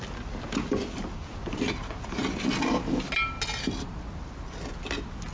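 Scattered light clinks, taps and knocks of small tools and objects being handled on a work table, with one short metallic ring a little past halfway.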